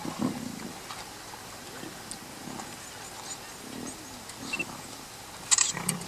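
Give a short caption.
Lions growling faintly and on and off, low rumbling snarls typical of a pride squabbling over a kill.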